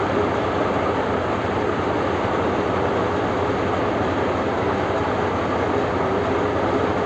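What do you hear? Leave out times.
AMAN thresher running steadily while pearl millet (bajra) heads are fed into it: a constant, unchanging machine noise with a steady hum.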